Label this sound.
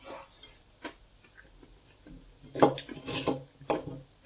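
cutlery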